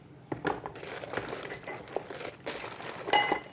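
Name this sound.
plastic bag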